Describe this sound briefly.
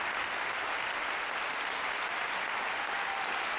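Concert-hall applause from audience and orchestra, a steady clapping.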